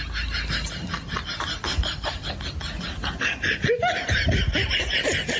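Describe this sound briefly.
People laughing in a run of short snickers and chuckles.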